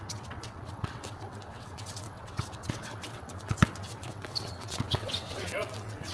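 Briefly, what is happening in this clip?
Outdoor pickup basketball game: a basketball bouncing on the hard court in sharp, scattered knocks, with players' footsteps and occasional distant shouts.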